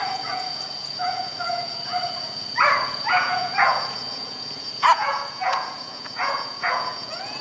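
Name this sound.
dog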